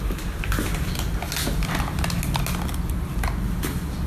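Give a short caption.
Metal measuring scoop digging into loose black tea leaves in a foil tea bag: scattered small clicks, scrapes and foil crinkles, over a low steady hum.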